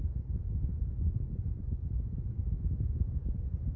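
Low, steady rumble inside a car, with wind buffeting the microphone.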